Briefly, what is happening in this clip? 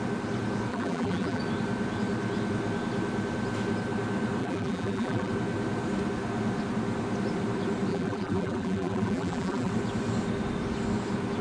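Stationary Ichibata Electric Railway electric train humming steadily at a platform, its onboard equipment running while it waits.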